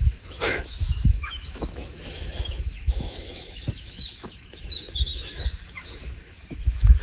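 Small birds singing and chirping, a continuous run of high twittering notes, over low thumps and rumbles on the microphone, loudest near the end.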